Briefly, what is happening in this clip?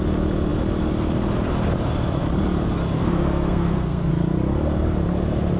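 ATV engine running steadily under way, its pitch wavering a little with the throttle.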